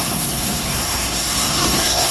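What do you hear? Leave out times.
Homemade machine band saw running steadily while its blade rips mahogany boards into battens. The hiss of the cut comes and goes as board after board is fed through.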